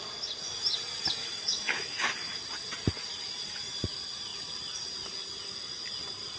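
Insects chirring in a steady, high, even drone, with repeated short falling chirps over it. A few faint knocks come in the first half.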